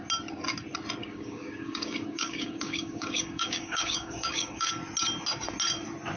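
Metal spoon tapping and scraping against white ceramic bowls, scraping minced garlic and chilli from one bowl into another: a quick run of light clinks and taps, with one louder knock near the end.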